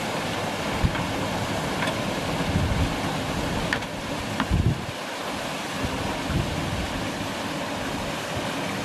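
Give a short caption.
Steady rush of water pouring through a reservoir outlet flume into a corrugated culvert pipe, the gravity-fed flow that floods the cranberry beds. A few sharp knocks sound over it.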